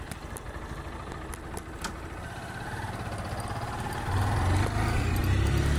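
Honda motorcycle engine pulling away and picking up speed, its pitch rising through the gears. It gets louder as it goes, with a heavy low rumble building about four and a half seconds in.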